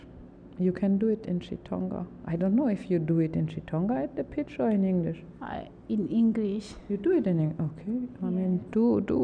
IT teaching room, Sinazongwe Primary School, Sinazongwe, Zambia - Nosiku living and adjusting her dreams...
Nosiku Dorothy Mundia was one of only very few young women who came to join our ZongweFM training and broadcasts; and she was the only one to stay long enough for us to achieve quite some work together… in this excerpt from our first recording together, she tells us about the sports programme she does with recordings from the very nearby local pitch…
We recorded the interview in the IT class room next to the Zongwe FM studio after one of my first training sessions with Zongwe team in June 2018. The radio transmitter is housed in this room; that’s the white noise in the background.